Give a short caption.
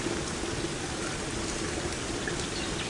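Sambar stag wallowing in a mud wallow: faint sloshing of mud and water over a steady hiss.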